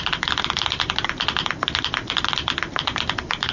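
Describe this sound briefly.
Fast, continuous typing on a Klein Mont Cervin custom mechanical keyboard with Kinetic Labs Candy Vanilla switches, keystrokes following one another in a dense stream.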